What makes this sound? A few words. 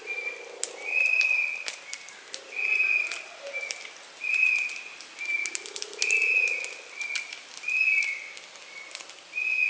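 leaves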